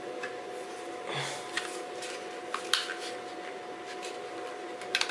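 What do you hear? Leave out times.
Scattered light plastic clicks and taps as the gray canopy and airframe of a DJI FPV drone are handled and fitted by hand, over a steady faint hum.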